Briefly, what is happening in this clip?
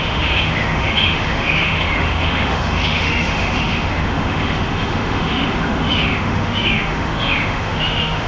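Steady rush of the St. Croix River's flowing water.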